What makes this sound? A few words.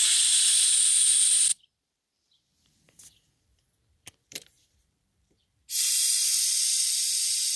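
compressed air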